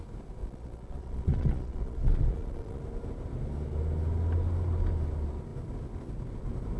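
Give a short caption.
Road noise inside a car cruising on an interstate highway: a steady low rumble of tyres and engine that swells and eases as the car goes.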